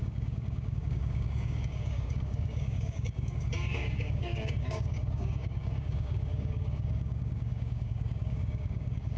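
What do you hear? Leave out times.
Cruiser motorcycle engine running steadily at low road speed, heard from the rider's seat.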